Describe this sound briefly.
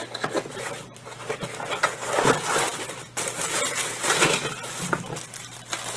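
Bubble wrap and a plastic bag crinkling irregularly as hands handle them and pull them out of a cardboard mailing box.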